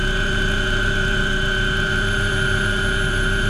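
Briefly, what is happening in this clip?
MD500 helicopter's turboshaft engine and rotor running steadily, heard inside the cockpit during the approach to land on a boat's helideck.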